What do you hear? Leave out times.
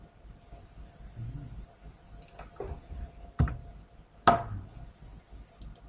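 Computer mouse clicking at irregular intervals, with a few louder clicks, over a faint steady electrical hum.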